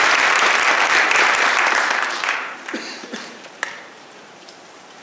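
Audience applause that dies away about two and a half seconds in, followed by a few scattered last claps and then the quiet of the hall.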